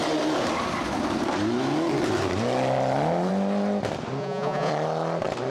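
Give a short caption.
Rally-spec Mitsubishi Lancer Evo IX with a turbocharged four-cylinder engine, driven hard through a tight bend. A noisy rush of engine and tyres comes first.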